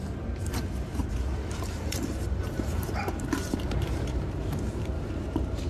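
Handling sounds of a Louis Vuitton Speedy 30 handbag's metal zipper pulls and hardware: a few light, sharp clicks as the interior zip pocket is opened, over a steady low hum.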